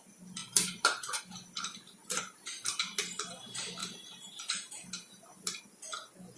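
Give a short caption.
Small plastic spoon stirring salt into water in a drinking glass, clicking and tapping irregularly against the glass as the salt is dissolved, over a faint low steady hum.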